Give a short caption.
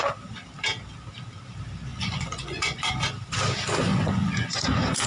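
Handling noise: scattered clicks and rattles as a multimeter's test lead is handled and its black probe tucked onto the TV board's ground.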